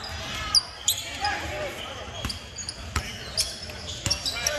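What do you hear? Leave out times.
Sounds of a basketball game in a large, echoing gym: a basketball bouncing on the hardwood court.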